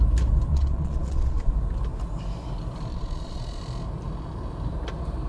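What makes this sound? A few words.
car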